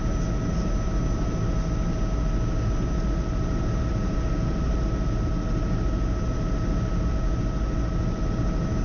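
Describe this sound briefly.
Helicopter in flight: a loud, steady rotor and engine rumble with a constant whine over it.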